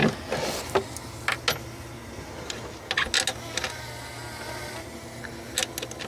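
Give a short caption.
Irregular light clicks and knocks of hand tools and hardware being handled while someone works on bolts and wiring in an equipment bay.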